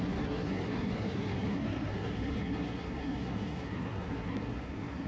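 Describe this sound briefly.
Jet airliner's engines on approach: a steady rumble with low tones.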